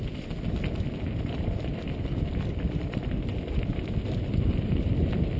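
Mountain bike riding a dirt track heard on a bike-borne camera: steady wind rumble on the microphone and tyre noise, with scattered small clicks and rattles from the bike over the rough ground.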